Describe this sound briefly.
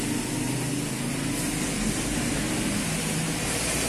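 Yamaha Jog 90 scooter's air-cooled two-stroke engine running steadily with its freshly re-sleeved cylinder.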